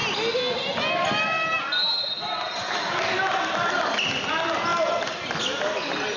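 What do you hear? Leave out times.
Indoor basketball game sounds: a ball bouncing, sneakers squeaking on the hardwood court and players and spectators calling out.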